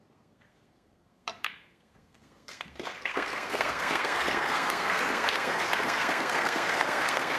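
Sharp click of a snooker cue and balls about one and a half seconds in, then a few more clicks. An audience starts applauding a second later for the potted black, and the applause holds steady.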